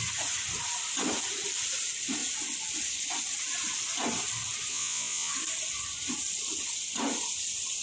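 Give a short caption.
Boiled black chickpeas and spice masala sizzling gently in a nonstick kadai while being stirred with a silicone spatula, with a steady faint hiss and a handful of soft scrapes of the spatula against the pan.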